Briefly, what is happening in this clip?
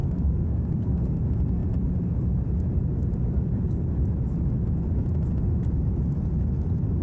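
Cabin noise of an Airbus A340-300 taxiing: a steady low rumble from its four CFM56 engines at low taxi thrust, heard from inside the cabin.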